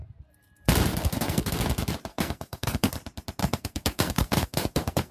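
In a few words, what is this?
machine gun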